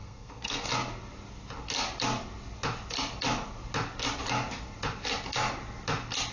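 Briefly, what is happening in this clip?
Shop press working the ram down onto a Harley Twin Cam crankcase half to press the main bearing out.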